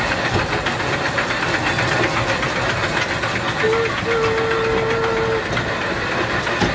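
Indoor kiddie train ride rolling along its track amid a steady din. About three and a half seconds in, a short steady tone sounds, followed by a longer held tone of over a second.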